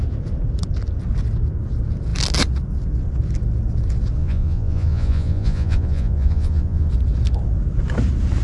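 Work gloves being pulled on, with rustling and small clicks, and one short Velcro rip about two seconds in as a wrist strap is torn open or refastened. A steady low rumble runs underneath.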